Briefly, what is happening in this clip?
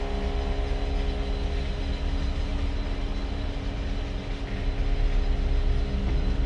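A loud, steady low rumble with several held tones over it, running unbroken.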